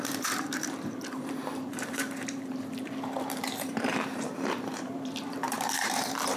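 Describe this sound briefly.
Crisp panipuri (golgappa) shells crunching as they are bitten and chewed, in scattered bursts, over a steady low hum.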